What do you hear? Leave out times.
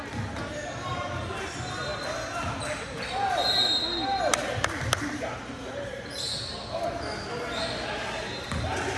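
Basketball bouncing on a hardwood gym floor during play, with shouting and chatter from players and bench, echoing in a large gym.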